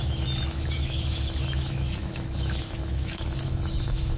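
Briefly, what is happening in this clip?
Birds chirping in short calls over a steady low rumble and hum.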